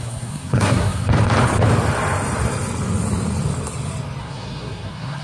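Aerial fireworks shells bursting: a sudden bang about half a second in, then two more about half a second apart, followed by a long fading rumble.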